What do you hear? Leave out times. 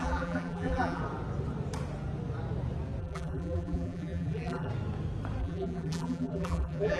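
Repeated sharp cracks of a sepak takraw ball being kicked back and forth over the net during a rally.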